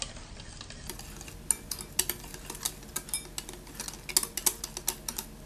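Wire whisk stirring thin pancake batter in a glass bowl, its wires clinking against the glass in quick, irregular clicks that pick up about a second in.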